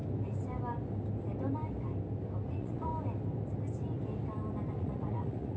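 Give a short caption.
Steady low rumble of a train running over a steel truss bridge, heard inside the carriage, with faint indistinct voices over it.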